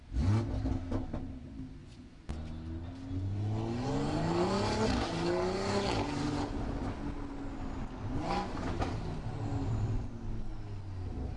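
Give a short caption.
BMW M340i's turbocharged 3.0-litre inline-six breathing through an Active Autowerke aftermarket exhaust in Sport mode, heard from inside the cabin.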